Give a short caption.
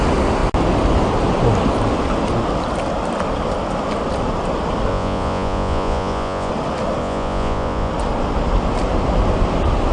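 Large, rough sea waves breaking along the shore: a steady rush of surf.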